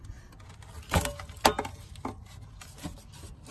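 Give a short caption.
Hands rubbing and handling a heavy twin-disc bus clutch's disc and pressure plate, with several sharp knocks.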